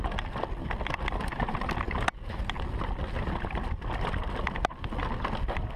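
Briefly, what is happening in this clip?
2015 Giant Reign Advanced mountain bike descending a dirt singletrack at speed: tyres rolling over the trail with wind on the microphone, and frequent irregular sharp clicks and rattles.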